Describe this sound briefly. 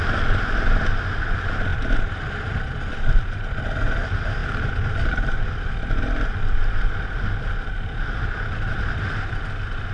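Off-road enduro motorcycle engine under way, heard from the bike itself: revving up and down as the throttle is worked.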